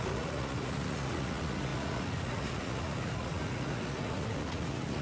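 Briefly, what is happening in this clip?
Street ambience: steady road traffic with motor vehicles running past, and scattered voices of people nearby.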